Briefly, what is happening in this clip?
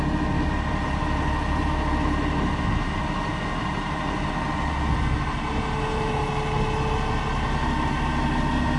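An engine idling steadily.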